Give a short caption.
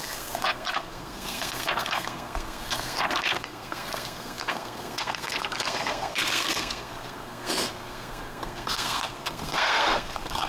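Paper release backing being peeled and handled off a strip of sealant tape: crackling, rustling paper with scattered sharp clicks.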